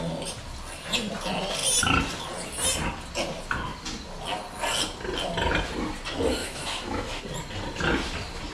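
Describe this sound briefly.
Many pigs in a farrowing barn, sows and piglets, grunting and squealing in a constant irregular chorus, with short high squeals and scattered sharp knocks throughout.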